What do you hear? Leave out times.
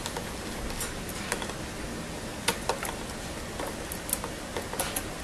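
Scattered light clicks and taps at irregular times, from a small parrot's claws and beak knocking on a hard glossy plastic surface and a small ring.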